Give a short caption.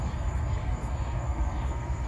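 Outdoor background with a steady low rumble and faint bird chirps, over light clicks of bonsai wire being uncoiled and handled.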